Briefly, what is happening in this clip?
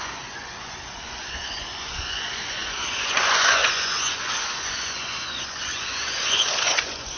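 Electric RC car's motor and gearbox whining as it is driven hard, the whine sweeping up and down in pitch as the throttle is punched and released, swelling loudest several times as the car passes.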